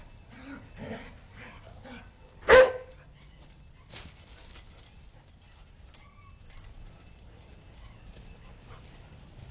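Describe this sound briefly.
German shorthaired pointers playing rough, with scuffling and short growls.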